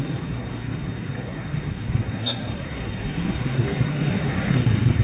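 Street background: a low rumble of passing motorbike traffic that swells near the end, with faint voices and one brief high clink about two seconds in.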